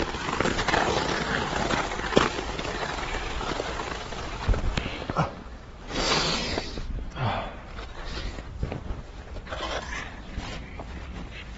Olsztyn, Polska - Ice skating (1)
Ice skating with lavalier mics inside gloves. Zoom H4n.